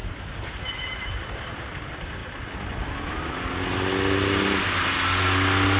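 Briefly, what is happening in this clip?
Railway wagons rolling past with thin, intermittent high-pitched wheel squeal.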